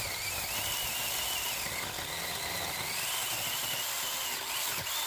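Cordless battery mini chainsaw running and cutting through a woody shrub stem, a loud steady buzz with a high motor whine that dips in pitch and recovers several times as the chain bites into the wood.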